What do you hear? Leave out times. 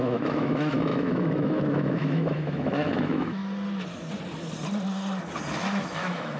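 Škoda Fabia rally car's turbocharged four-cylinder engine revving hard at stage speed, its pitch climbing and dropping over and over through gear changes and corners, with tyre squeal.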